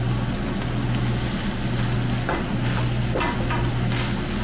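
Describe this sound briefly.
Stir-fried noodles and vegetables sizzling in a nonstick pan while being tossed with a wooden spatula, with scattered sharp taps and scrapes of the spatula against the pan over a steady low hum.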